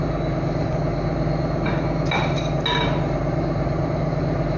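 A few light metallic clinks on a stainless steel cooking pot about two to three seconds in, each with a short ring, over a steady low hum.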